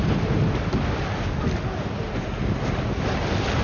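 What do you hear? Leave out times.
Wind buffeting the microphone over the steady rush of water around a moving boat.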